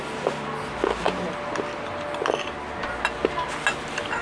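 Cutlery clinking against plates while eating: about a dozen sharp clinks at irregular intervals, a few ringing briefly.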